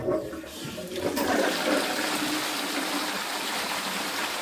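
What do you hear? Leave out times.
Post-1945 STOM Cardiff 146 cast-iron bell cistern flushing a toilet pan: a couple of knocks as it is set off.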